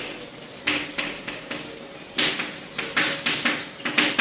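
Chalk writing on a blackboard: a series of short, irregular taps and scrapes as the chalk strikes and drags across the board.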